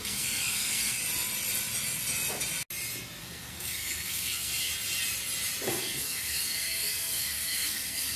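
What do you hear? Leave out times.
Sandpaper rubbing down the painted metal fuel tank of a Yamaha R15 by hand, a steady rasping scrape in long stretches broken by short pauses, as the old paint is sanded off before respraying.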